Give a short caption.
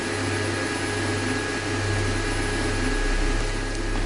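Steady low electrical hum of a switchboard.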